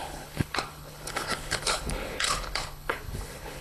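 Sharp plastic clicks and taps from a small battery-powered ladybug desk vacuum being handled as its snap-on top is fitted back over the batteries, several separate clicks spread over a few seconds.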